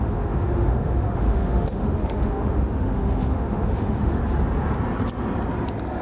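Light metallic clicks and taps as a brass air fitting is threaded by hand into the air inlet of a pneumatic die grinder, a few scattered clicks at first and more near the end, over a steady low rumble.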